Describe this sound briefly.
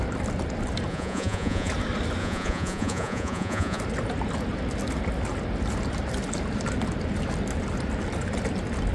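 Running water: a steady rush with many small ticks over a low rumble.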